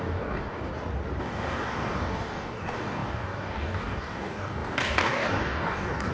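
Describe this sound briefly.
Ice hockey play on a rink: a steady hiss of skates and play on the ice.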